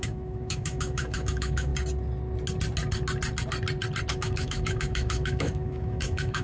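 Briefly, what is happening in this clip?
A fork beating raw eggs in a small stainless-steel bowl.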